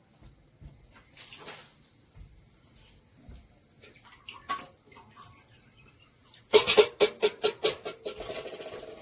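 Crickets chirping steadily, a high, even trill. A few faint knocks come in the first half, and about six and a half seconds in there is a brief run of pitched calls.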